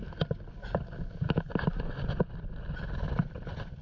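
Stand-up paddleboard paddles stroking through choppy water, with irregular splashes and slaps of water against the boards and some wind buffeting the microphone.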